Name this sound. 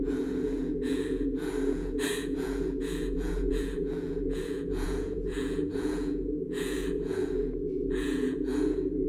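breathing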